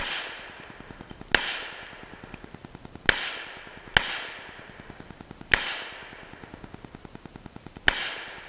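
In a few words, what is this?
revolver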